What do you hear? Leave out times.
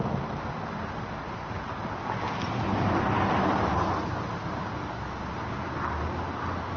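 Outdoor traffic: cars passing by in several swells of tyre and engine noise.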